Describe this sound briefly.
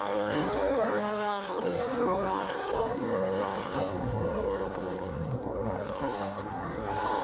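Radio-controlled HK Slick 540 aerobatic plane flying, its 35cc MLD two-stroke petrol engine and 20x8 propeller rising and falling in pitch as it manoeuvres.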